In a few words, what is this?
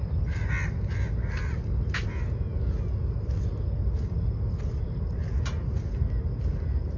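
duck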